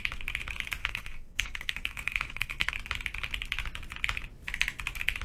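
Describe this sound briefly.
Rapid, continuous typing on a mechanical keyboard fitted with Tecsee Jadeite/Diamond linear switches lubed with Krytox 205g0, in a gasket-mount 75% board with a brass plate, the keys bottomed out hard.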